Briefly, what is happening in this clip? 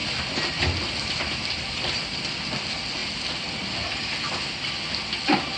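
Ol49 steam locomotive standing in steam, hissing steadily, with scattered sharp metallic clanks and knocks.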